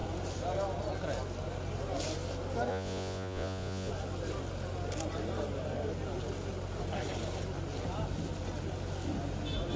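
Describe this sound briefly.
Indistinct chatter from many people over a steady low hum.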